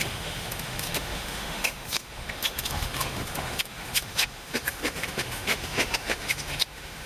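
Close-up eating sounds of a person chewing braised pork leg: wet, irregular smacks and mouth clicks over a steady low rumble.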